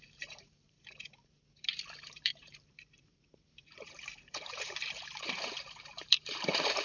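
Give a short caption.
A hooked fish splashing and thrashing in shallow water at the bank as it is brought in and landed.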